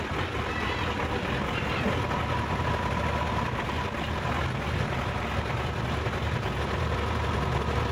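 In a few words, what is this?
tractor engine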